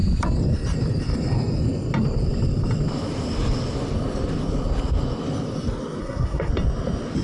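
Wind buffeting the microphone outdoors, a steady low rumble that rises and falls, with a few sharp clicks of handling scattered through it.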